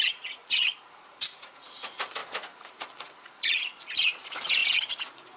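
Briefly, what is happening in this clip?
A flock of budgerigars flapping their wings in repeated short flurries, with chirps in between.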